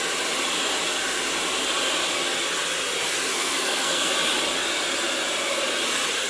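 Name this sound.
hair dryer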